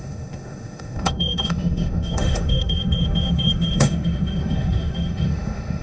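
A Beta Marine diesel engine panel's warning buzzer beeps rapidly and steadily as the ignition key is worked, over the low rumble of the boat's diesel engine. There is one sharp click a little past halfway, and the beeping stops near the end.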